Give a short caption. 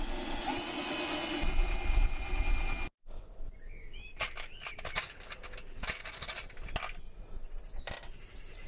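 Cordless drill boring through the thin sheet-metal lid of a storage box.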